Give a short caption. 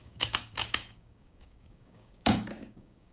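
Plastic twisty puzzles (Rubik's-type cubes and a pyramid-shaped puzzle) turned by hand: bursts of rapid clicking as the layers are twisted. A few single duller knocks fall between the bursts.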